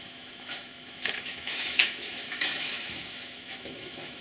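A paper slip being handled and pressed onto a flip-chart sheet: a few faint ticks and rustles over quiet room tone.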